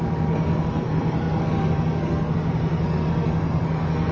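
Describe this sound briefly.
Steady cabin drone of a Bombardier Q400's Pratt & Whitney PW150A turboprop engines and six-blade propellers, heard through the fuselage as a loud, even hum with a constant low tone, with the aircraft on final approach low over the airfield.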